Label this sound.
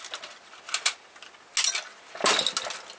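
cordless drill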